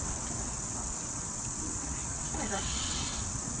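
A steady high-pitched hiss with no rhythm, with faint voices about two and a half seconds in.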